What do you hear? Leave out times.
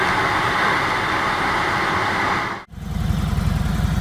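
Cruiser motorcycle's V-twin running at highway speed under heavy wind and road noise, heard from the rider's seat. After a sudden cut, a Harley-Davidson CVO touring bike's V-twin idles with a deep steady rumble.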